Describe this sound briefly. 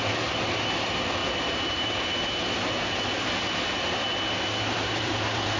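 Jet airliner engines running at low taxi power: a steady rumble and hiss with a constant high-pitched whine, unchanging throughout.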